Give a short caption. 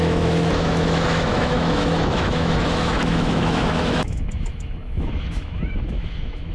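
Speedboat engine running steadily at speed, with water rushing and splashing along the hull.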